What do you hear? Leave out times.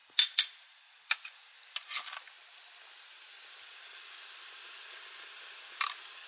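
A metal spoon clinking against metal cooking pots and a metal plate as food is dished out.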